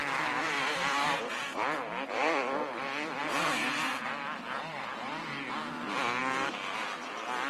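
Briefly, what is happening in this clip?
250 cc two-stroke motocross bikes, among them a Honda CR250R, revving hard on the track. The engine pitch swings up and down again and again as they accelerate and back off.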